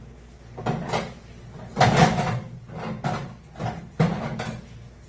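Someone rummaging in a low kitchen cupboard: a string of irregular knocks and clatters as things are moved about and doors bump, loudest about two seconds in and dying away near the end.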